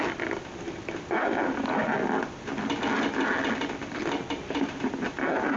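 Scratchy rustling and rattling from hands handling a rubber basketball purse, rubbing at its zipper, gold chain and strap, in a few short spells.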